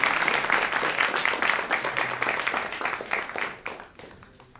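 Audience applauding, with dense clapping that thins out and fades away about four seconds in.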